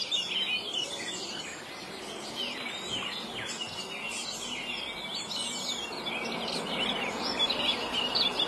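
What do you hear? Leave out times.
Small birds chirping and singing in a dawn chorus, many short overlapping calls throughout.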